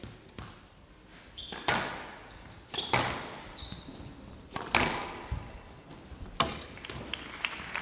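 Squash ball being struck by rackets and rebounding off the walls of a glass show court in a large hall: sharp cracks with echo roughly every one and a half seconds, the loudest about two, three, five and nearly six and a half seconds in, with short squeaks of shoes on the court floor between them.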